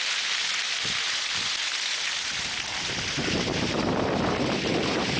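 Fountain jets splashing, a steady hiss of falling water. From about three seconds in, a louder, gusty rumble of wind buffeting the microphone joins it.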